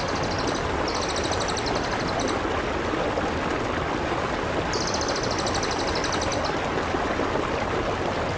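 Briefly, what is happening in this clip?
Steady rush of flowing water. Over it.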